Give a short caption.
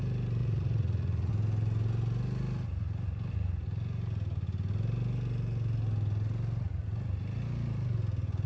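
Motorcycle engine running at low speed on a rough rocky dirt track, its note rising and falling with the throttle, with occasional knocks from the bike over stones.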